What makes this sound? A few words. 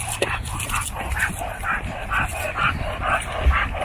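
dog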